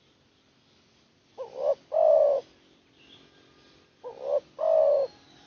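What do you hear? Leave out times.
Spotted dove cooing: a short phrase of two or three low notes.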